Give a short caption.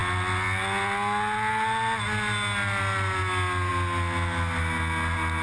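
Motorcycle engine pulling hard on track.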